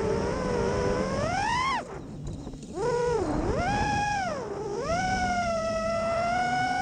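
Brushless motors and propellers of a 5-inch FPV freestyle quadcopter whining, the pitch sweeping up and down with the throttle. The whine drops out for about a second around two seconds in, and again briefly near the end, as the throttle is chopped.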